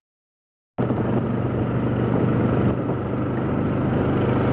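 About a second of silence, then an engine running steadily with a low, even hum.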